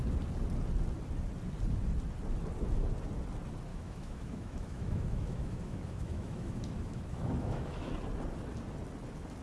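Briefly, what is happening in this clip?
Heavy rain pouring steadily onto surfaces, with thunder rumbling low underneath.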